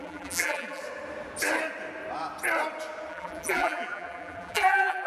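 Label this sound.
man's voice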